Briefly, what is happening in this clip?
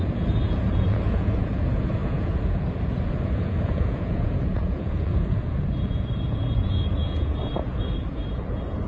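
Road traffic on a wet road.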